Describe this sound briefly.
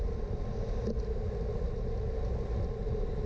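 Steady wind and road noise on a camera mounted on a racing bicycle moving at speed, with a few faint ticks.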